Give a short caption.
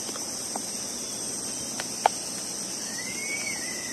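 Steady, high-pitched chorus of insects.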